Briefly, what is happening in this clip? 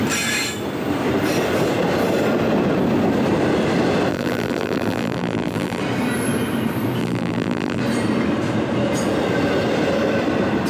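Double-stack intermodal container train rolling past: a steady loud rumble and rattle of steel wheels on the rails.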